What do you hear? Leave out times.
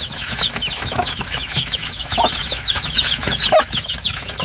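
Native Korean chicks peeping constantly in short high calls.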